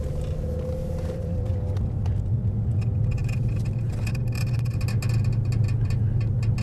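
Car driving slowly on a rough, cracked paved road, heard from inside the cabin: a steady low road-and-engine rumble. From a few seconds in, a scatter of light clicks joins it.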